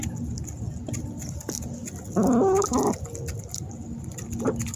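Hens clucking softly while they peck grain from a hand, with faint ticks of pecking. About two and a half seconds in, one hen gives a single louder, wavering call lasting under a second.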